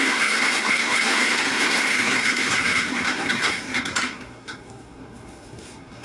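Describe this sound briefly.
Band saw running steadily while a banana is pushed into the blade to cut it open.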